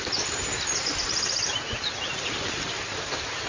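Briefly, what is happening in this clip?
Wood fire crackling under a steady hiss, with scattered sharp pops.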